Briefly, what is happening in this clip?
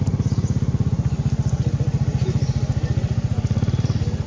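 An engine running steadily with a rapid, even low throb.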